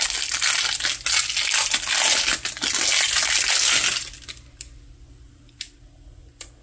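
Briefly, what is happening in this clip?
Light clicks of a plastic gachapon capsule being handled.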